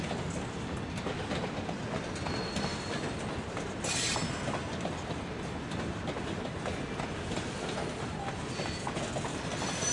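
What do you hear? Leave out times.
Empty bulkhead flatcars of a long freight train rolling past: a steady rumble and clatter of steel wheels on the rail, with thin wheel squeals and a few brief sharper squeals spread through.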